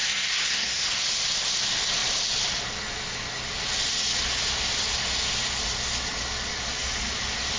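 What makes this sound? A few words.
steam locomotive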